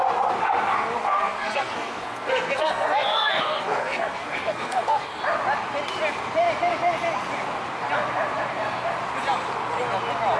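A corgi barking and yipping over and over in short, quick calls, excited while running agility, with voices underneath.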